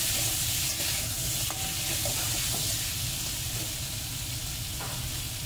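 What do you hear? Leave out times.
Crab pieces frying with onion, ginger and garlic in hot oil in a metal kadai, sizzling steadily while a spatula stirs them, with scattered scrapes and clicks of the spatula against the pan.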